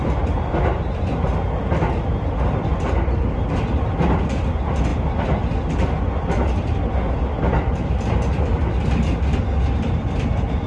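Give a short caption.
Sotetsu Izumino Line electric commuter train running at speed, heard from on board: a steady low rumble with irregular clicks from the wheels over the rails and a faint steady tone underneath.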